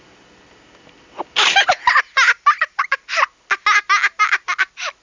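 A young girl giggling in quick, high-pitched bursts, starting a little under one and a half seconds in.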